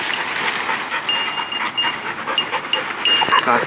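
A dog, the young English setter, panting, with short high chirps at a steady pitch coming and going behind it.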